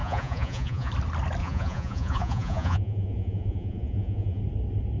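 Pool water splashing and lapping around a person swimming with a dog. It cuts off abruptly about three seconds in, leaving a low steady hum.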